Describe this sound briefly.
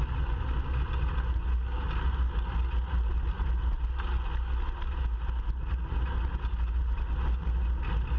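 Steady, loud rumble of wind and road vibration on the microphone of a GoPro Hero 3 Black mounted on a moving bicycle.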